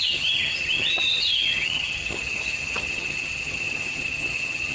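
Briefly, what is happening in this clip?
Outdoor autumn ambience: a steady, high-pitched insect trill runs throughout while small birds chirp.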